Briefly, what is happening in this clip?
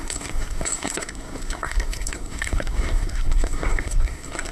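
Doberman chewing a raw frozen pig's foot.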